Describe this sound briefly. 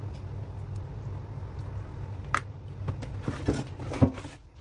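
Kitchen knife chopping red bell pepper on a plastic cutting board.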